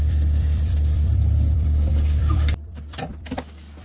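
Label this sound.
rumble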